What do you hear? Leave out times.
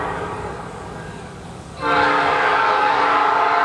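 Nathan Airchime P5 five-chime locomotive horn of the newer cast, blown in a long run of loud chord blasts.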